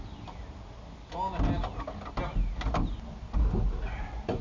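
Excavator cab door latch and handle rattling and clunking as someone tries to open the door: a run of clicks and knocks, loudest about one and a half seconds in and again near the end.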